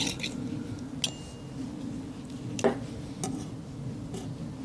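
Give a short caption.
Chef's knife sawing through the crisp skin and breast meat of a roast turkey on a wooden cutting board, with soft rasping strokes.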